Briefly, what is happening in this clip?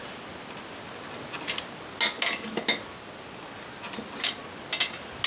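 Ratchet and 19 mm socket tightening steel-wheel lug nuts.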